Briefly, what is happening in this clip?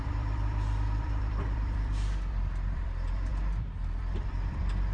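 Engine of a TGB 30 off-road military truck running as it crawls over rough forest ground, heard from inside the cab: a steady low drone.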